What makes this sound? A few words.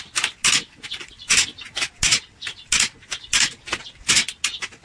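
ratchet wrench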